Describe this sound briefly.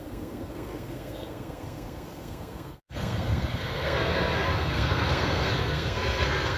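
Boeing 737-800 jet airliner on final approach passing low overhead, its turbofan engines droning and growing steadily louder, with tones that sweep in pitch as it comes over.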